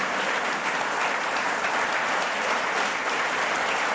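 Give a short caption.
Audience applauding, long and steady.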